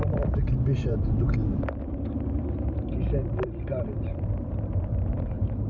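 Car cabin noise while driving: a steady low rumble of road and engine noise heard from inside the moving car.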